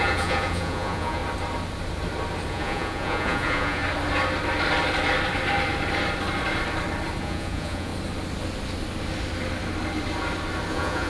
Ln., Sec., Xinyi Rd., Da’an Dist., Taipei City - next to the restaurant
Standing next to the restaurant, Road construction Sound